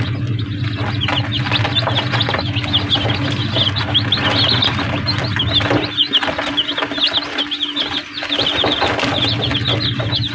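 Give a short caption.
A brood of young chicks peeping continuously, many rapid high chirps overlapping.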